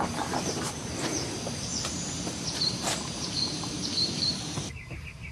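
Birds chirping in the background: short, high, repeated chirps that glide downward. There are a few light knocks in the first second. Near the end the background turns abruptly quieter, leaving groups of quick high chirps.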